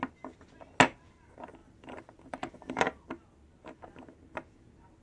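Polycube puzzle pieces clicking and knocking against each other and the wooden tabletop as a piece is slid into place in a cube. The taps are irregular: the sharpest comes about half a second in, and a run of them follows around two and a half seconds in.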